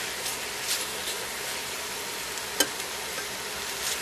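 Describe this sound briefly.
Chicken and cabbage sizzling in a stainless-steel pan as they are stir-fried and turned with tongs, which click and scrape against the pan now and then over a steady hum.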